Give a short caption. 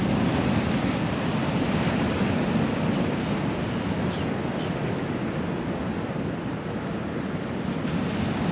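Atlantic surf breaking and washing up the beach.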